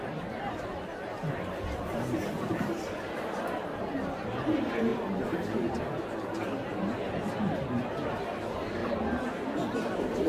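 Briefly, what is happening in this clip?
Café crowd ambience: many people talking at once in indistinct, steady chatter.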